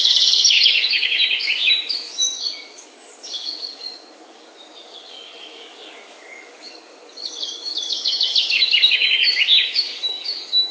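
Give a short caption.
Birds singing.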